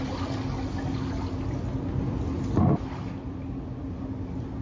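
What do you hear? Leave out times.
Water running from a kitchen sink faucet over a steady hum.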